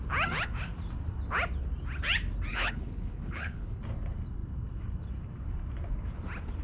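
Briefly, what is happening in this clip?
Magpies calling in a tree.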